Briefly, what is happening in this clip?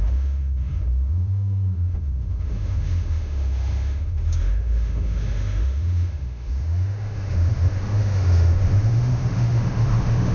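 Turbocharged TB42 4.2-litre straight-six petrol engine of a Nissan GQ Patrol comp truck, heard from inside the cab. It runs at low revs.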